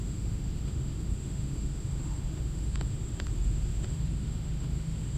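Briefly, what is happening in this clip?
Outdoor ambience.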